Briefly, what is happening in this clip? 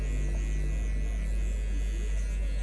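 Electric hair clippers fitted with a 1.5 guard, lever closed, buzzing steadily as they cut short hair at the side of the head.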